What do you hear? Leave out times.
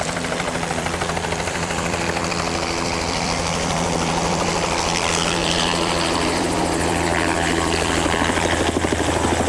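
Helicopter flying low overhead: a steady rotor and turbine sound that comes in suddenly.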